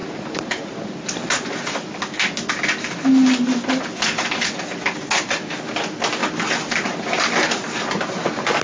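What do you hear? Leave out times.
Parchment paper crinkling and crackling with irregular small clicks as a wax-sealed note is picked open and unfolded by hand.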